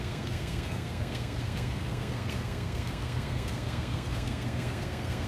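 Steady rain falling in the city, with scattered drop ticks and a steady low hum underneath.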